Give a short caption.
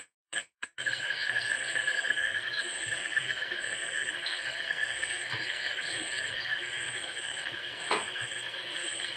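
Steady chorus of crickets trilling.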